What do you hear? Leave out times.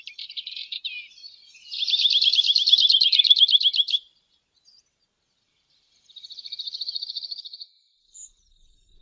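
Birds calling.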